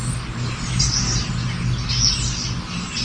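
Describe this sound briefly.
Sculpting turntable turned by hand, with faint scattered high squeaks over a low steady hum.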